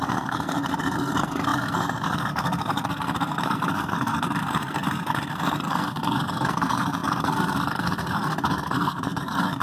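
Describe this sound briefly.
Twin 555-cubic-inch big-block V8s of a 1987 Fountain 10 Meter go-fast boat running steadily at the dock through CMI through-transom exhausts, with the exhaust cooling water spraying out of the tips.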